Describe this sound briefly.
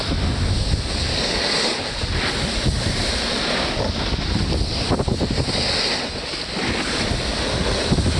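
Wind buffeting the microphone with a loud, uneven low rumble, over a steady hiss of sliding on snow.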